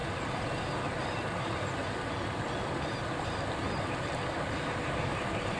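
Steady outdoor background noise, with a few faint high chirps in the first half.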